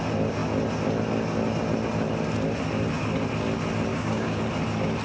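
An engine running at a steady speed, with an even, unchanging hum.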